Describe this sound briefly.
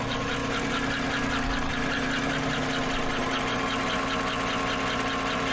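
Chevy L83 5.3-litre V8 idling with a quick, even tick over its steady hum, heard from beneath the engine. The tick runs at half crankshaft speed, which the mechanic reads as a top-end valvetrain noise, a suspected lifter tick.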